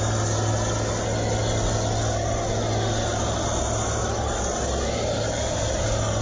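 Pressure washer running with a foam cannon spraying soap foam onto a car's side panels: a steady hiss of spray over a steady low motor hum.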